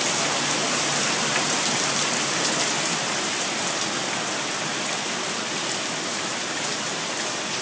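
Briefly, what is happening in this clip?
Steady rain falling on leaves and a wet wooden deck: an even hiss flecked with the ticks of single drops.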